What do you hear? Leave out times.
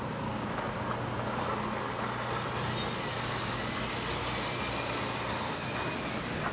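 Diesel engine of a long-reach excavator running steadily while its long arm hoists a bucket of earth out of the pit.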